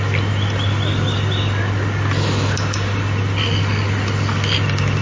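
A steady low hum with a bird chirping faintly in short quick runs of notes, and two sharp clicks about three seconds in.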